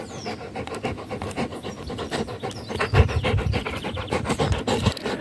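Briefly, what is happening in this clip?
Golden retriever panting hard and fast, with a few sharp knocks now and then.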